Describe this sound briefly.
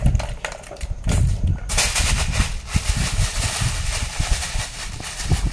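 Cats batting at a plastic cat track toy: the balls and plastic clatter in a run of light clicks and knocks.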